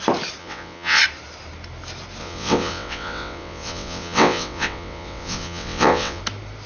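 Kitchen knife slicing a tomato on a plastic cutting board: four sharp knocks of the blade hitting the board, one every couple of seconds, with fainter ticks between.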